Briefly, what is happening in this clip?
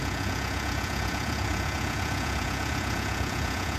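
Wheeled excavator's diesel engine idling steadily, heard close up from the open engine bay.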